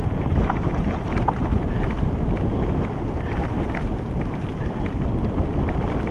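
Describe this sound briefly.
Wind buffeting a helmet camera's microphone while riding a hardtail mountain bike on dirt singletrack: a loud, steady low rumble with scattered short clicks and rattles from the bike.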